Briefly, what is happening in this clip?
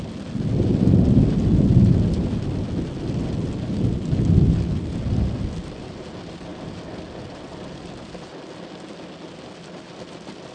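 Heavy rain falling steadily.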